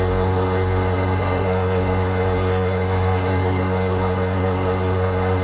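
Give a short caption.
A motor running steadily at one constant speed, an even mechanical hum with a strong low drone and steady overtones.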